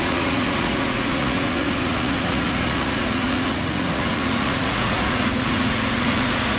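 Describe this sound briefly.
Diesel engines of a line of railway track-maintenance machines running steadily as they roll slowly past.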